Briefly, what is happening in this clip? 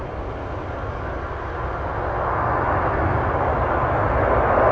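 Steady low rumble.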